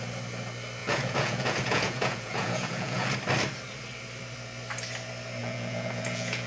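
Industrial lockstitch sewing machine stitching thin lining fabric in short runs, with a steady motor hum underneath. The stitching stops about three and a half seconds in, leaving the motor humming and a few light clicks.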